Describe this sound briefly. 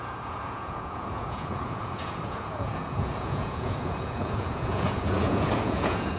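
Trams running on street track.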